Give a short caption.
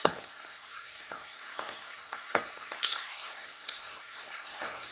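Handling of a freshly caught fish being unhooked and put into a plastic basin of water: scattered small taps, clicks and drips.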